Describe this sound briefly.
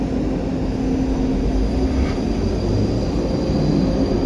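ScotRail electric multiple unit running along the platform: a steady low rumble of wheels and traction equipment that grows slowly louder.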